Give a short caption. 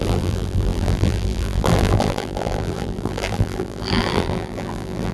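Cloth rustling as a green gabardine jacket is pulled on over raised arms, in a few short rustles with a brief click or bump, over a steady low room hum.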